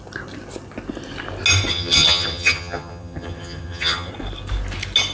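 Metal forks clinking and scraping against ceramic bowls and plates, a few sharp clinks bunched about one and a half seconds in and more near the end, with quiet chewing between them.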